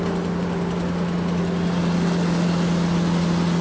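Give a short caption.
Radio-controlled scale excavator's motor running with a steady pitched hum.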